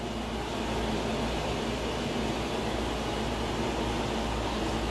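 Window air conditioner running, a steady fan noise with a faint low hum.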